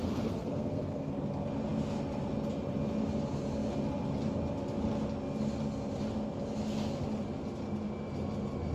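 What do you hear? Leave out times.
Interior of an Iveco Urbanway 18 articulated natural-gas (CNG) bus on the move: steady engine hum and road noise, with a whining tone that slowly rises and falls in pitch as the bus speeds up and slows.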